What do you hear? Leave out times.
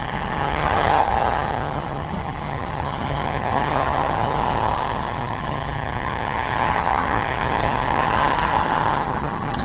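Road traffic passing on a bridge: a steady rush of cars going by, swelling and fading as each one passes.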